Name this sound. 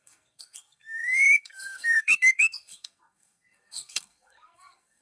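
songbird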